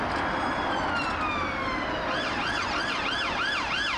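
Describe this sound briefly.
Police car sirens passing, more than one at a time.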